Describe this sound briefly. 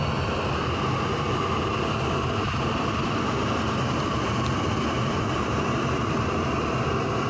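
iLife Shinebot W450 robot mop running on stone tile, a steady whir from its motors and spinning brush roller that wavers slightly in pitch as it drives.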